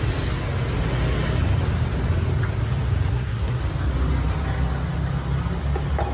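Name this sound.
traffic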